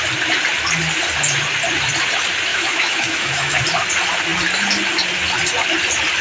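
Steady hiss of flowing floodwater.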